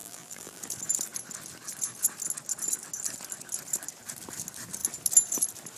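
A corgi trotting on a leash along asphalt: irregular light clicks of its claws and the walker's footsteps on the pavement.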